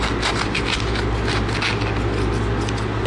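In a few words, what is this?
scissors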